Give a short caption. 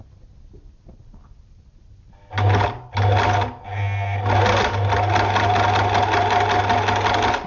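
Janome 618 home sewing machine.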